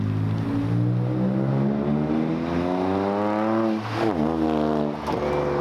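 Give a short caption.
BMW 335i's twin-turbo inline-six, with mufflers and resonators deleted, accelerating hard along the road in two separate runs. The exhaust note climbs in pitch as it pulls, and each run ends with a quick drop in pitch as the car passes close by.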